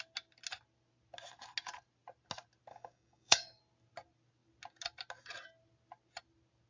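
Handling noise: irregular clicks and taps, a few with a short metallic ring after them, the sharpest about three seconds in.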